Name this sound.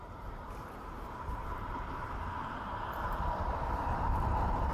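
vehicle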